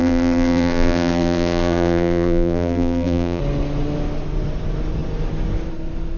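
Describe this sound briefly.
Car engine at full throttle in a roll race.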